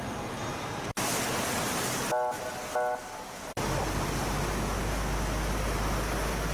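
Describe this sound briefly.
Heavy rain and floodwater making a loud, steady hiss, changing abruptly at several cuts.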